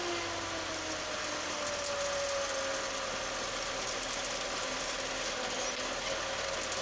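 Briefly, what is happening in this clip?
Case 885XL tractor's diesel engine running under way.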